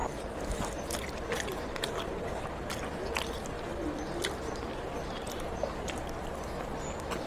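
Close-miked eating sounds: wet chewing and lip-smacking of a mouthful of rice, heard as many sharp irregular clicks, with fingers mixing rice on a steel plate and another handful taken in.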